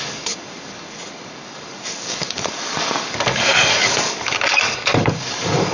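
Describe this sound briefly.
Handling of a plastic Polaroid 600 instant camera on a wooden table: rubbing and scraping with scattered clicks and knocks.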